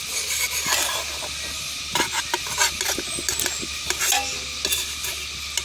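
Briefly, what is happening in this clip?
A metal spoon scraping and tapping lightly against a metal frying pan in short, scattered strokes as it works at the edge of a cooking pancake.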